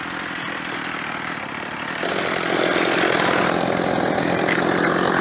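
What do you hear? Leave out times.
Chainsaw cutting hazel stems.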